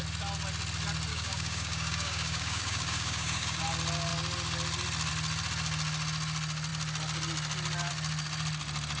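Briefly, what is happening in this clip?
BMW N54 twin-turbo inline-six idling after a cold start, breathing through open cone air filters on its upgraded turbos.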